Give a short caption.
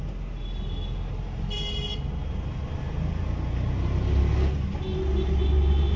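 Busy street traffic.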